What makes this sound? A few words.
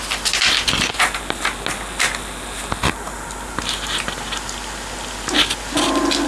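newspaper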